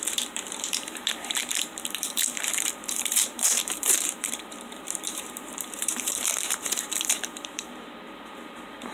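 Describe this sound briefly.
A printed plastic nougat-bar wrapper crinkling in irregular bursts as it is worked open, with a couple of short pauses.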